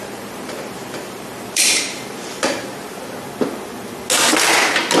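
Wire strippers cutting through the old socket's wires in a recessed light fixture: a sharp snip about two seconds in, then a couple of faint clicks. Near the end comes a run of louder snipping and handling noise.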